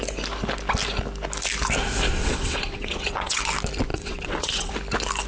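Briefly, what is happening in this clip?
Close-miked chewing of a chicken burger: a string of sharp, crisp crunches between wet mouth sounds.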